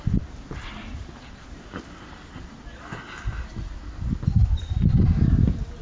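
Footsteps on stone paving with low, uneven rumbles of wind buffeting a handheld microphone, the rumble strongest about five seconds in.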